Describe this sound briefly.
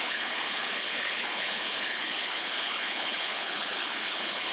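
Automatic wire coat hanger forming machine running: a steady, loud mechanical clatter with many fast fine clicks as the forming head bends and twists steel wire into hangers.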